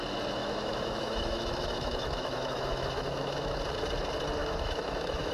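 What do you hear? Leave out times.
Go-kart engine heard from on board, running under load with its pitch climbing and falling again and again as the kart speeds up along the straights and slows for the turns, over a steady rush of wind noise.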